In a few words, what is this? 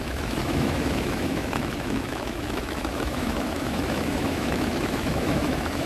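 rain and surf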